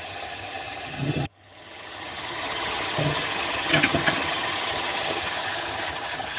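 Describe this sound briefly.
Diced onions sizzling in oil in a saucepan, a steady frying hiss.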